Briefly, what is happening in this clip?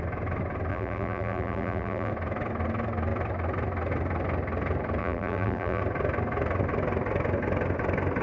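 Fordson tractor engine idling steadily, with a strong low beat, just after a cold start following three months standing unused through winter.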